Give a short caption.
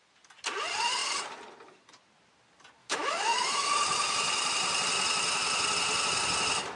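Great Dane Super Surfer mower engine cranked by its electric starter in six separate bursts, each opening with a rising whine.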